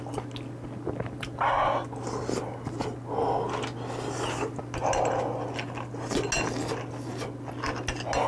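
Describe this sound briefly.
Close-up eating sounds of a clam hot pot: chopsticks and clam shells clicking against the metal pot and bowl, with chewing and mouth noises.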